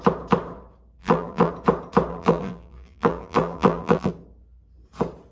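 Kitchen knife slicing a hot green chili pepper on a wooden cutting board: quick runs of blade knocks, about four a second, with short pauses between them. The cutting stops about four seconds in, and one more knock follows.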